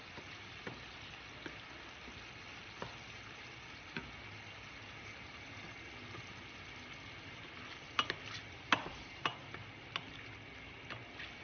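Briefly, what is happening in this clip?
Ground meat sizzling as it browns in frying pans on the stove. A wooden spoon stirs it, clacking sharply against the pan now and then.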